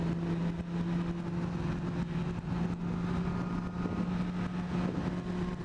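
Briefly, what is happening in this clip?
Motorcycle engine running at a steady cruising speed on the highway, heard from on board, with wind noise over the microphone.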